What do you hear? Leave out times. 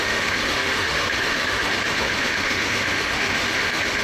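Diesel engine driving a homemade sawmill, running steadily with a steady high whine over its low hum.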